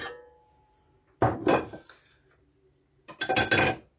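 Kitchen utensils and cookware knocking and clinking as they are handled and set down, in three short clusters: one right at the start with a brief ringing tone, one about one and a half seconds in, and one near the end.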